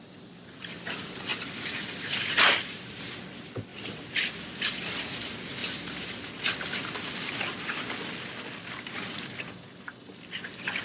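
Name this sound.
aluminum foil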